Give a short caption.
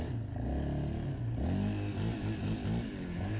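Yamaha Raptor 700 ATV's single-cylinder four-stroke engine running at low speed while being ridden. It revs up and eases off again and again as the throttle is worked.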